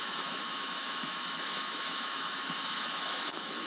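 Steady hiss of a desk microphone's background noise, with a few faint ticks and one sharper click about three and a half seconds in.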